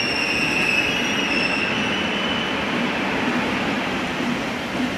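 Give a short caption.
Train running over the tracks, heard from on board.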